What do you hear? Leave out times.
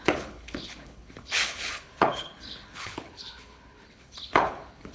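Irregular knocks, taps and clatters from a parked Royal Enfield Bullet motorcycle being handled and wiped down by hand.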